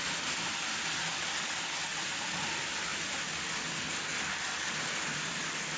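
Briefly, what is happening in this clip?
Toy and model trains running on a layout, Plarail Advance trains on plastic track alongside KATO N-gauge trains: a steady hissing rattle of small motors, gears and wheels on track.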